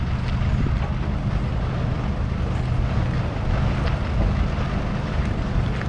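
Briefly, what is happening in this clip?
Engine of a crane truck idling with a steady low hum.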